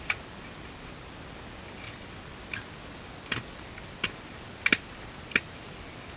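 Narrow spade digging into soil: a handful of short, sharp clicks as the blade strikes dirt and stones, scattered over several seconds, the loudest a quick pair about two-thirds of the way through.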